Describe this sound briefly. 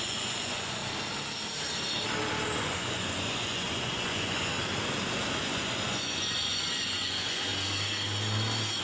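Loud, steady street din of traffic, with a high, thin screeching whine held above it.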